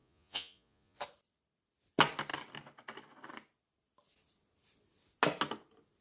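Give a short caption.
Hard plastic parts of a foaming soap dispenser being handled, the clear soap bottle and its pump cap worked out of the white housing: scattered clicks, knocks and scraping rustles.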